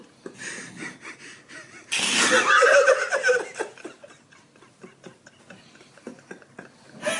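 A man asleep in bed snoring, with people laughing under their breath around him. The loudest stretch comes about two seconds in and lasts about a second and a half, with a second loud burst near the end.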